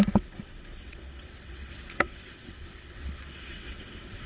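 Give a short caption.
Snowboard riding through deep powder snow: an uneven hiss and crunch of snow under the board that swells and fades with the turns, with scattered sharp knocks.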